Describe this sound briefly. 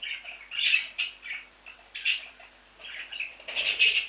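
Budgerigars chattering in short, scratchy chirps at a nest box entrance.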